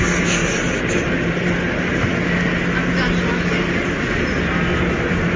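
Steady rumble of a moving vehicle heard from inside, with a low, even hum running underneath.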